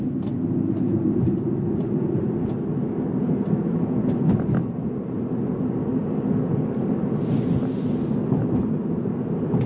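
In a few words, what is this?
car interior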